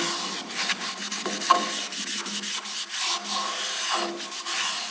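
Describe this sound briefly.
A folded cloth wet with shellac sanding sealer is rubbed back and forth over the face of a turned wooden platter, a continuous scratchy rubbing.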